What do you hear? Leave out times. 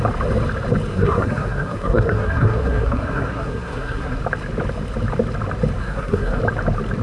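Lake water rushing and splashing against the plastic hulls of a Hobie Tandem Island trimaran under sail.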